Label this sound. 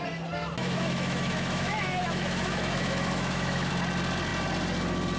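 road train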